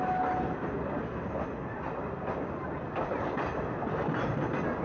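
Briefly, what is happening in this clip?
Passenger train coaches passing close by, their steel wheels clattering and clicking over the rail joints with a steady rumble.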